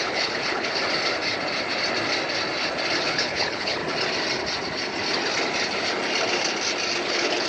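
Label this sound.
tractor engine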